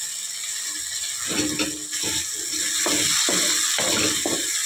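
Wooden spatula scraping and stirring tomato-onion masala around a kadhai, a run of quick scrapes about one and a half seconds in, over the steady sizzle of the masala frying in oil.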